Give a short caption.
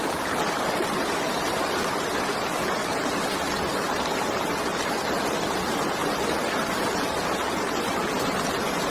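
Steady rainfall, an even hiss with no breaks or changes.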